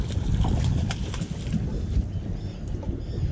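A hooked bluefish thrashing and splashing at the water's surface beside the boat, with a run of short splashes and knocks in the first two seconds, over steady wind rumble on the microphone.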